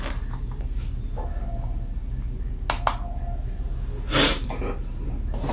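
Two quick light clicks about two and a half seconds in, from pressing the power button on a UV gel-nail curing lamp, followed a second later by a short huff of breath, over low room hum.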